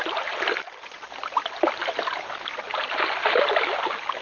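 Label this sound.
water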